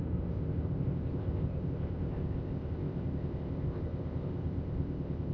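Steady, loud airliner cabin noise from jet engines and airflow, heard from a window seat over the wing during the landing approach with flaps extended.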